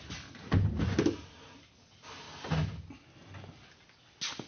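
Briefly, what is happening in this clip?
One-piece fiberglass tub-and-shower insert being tilted upright and pushed into its framed alcove: a string of hollow thumps and knocks as the shell bumps the wood framing and platform.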